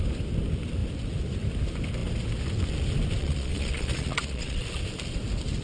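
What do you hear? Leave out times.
Mountain bike rolling fast down a gravel and dirt trail, its tyres and frame rattling under a steady rush of wind on the microphone.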